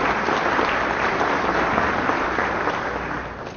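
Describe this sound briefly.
Audience applauding: a few scattered claps first.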